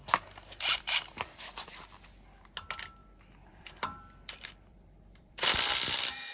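HiKOKI WR36DC 36V cordless impact wrench hammering for under a second near the end, breaking loose a wheel lug nut torqued to 120 N·m. Before it, light metallic clicks and clinks as the socket is fitted onto the nut.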